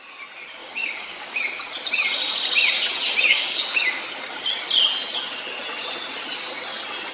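Forest ambience fading in: birds singing over a steady even hiss. One bird repeats a short chirp about six times, roughly half a second apart.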